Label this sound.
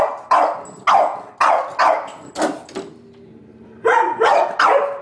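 dog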